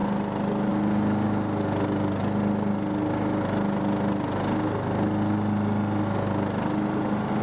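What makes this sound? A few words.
riding mower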